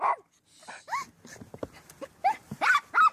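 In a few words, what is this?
dog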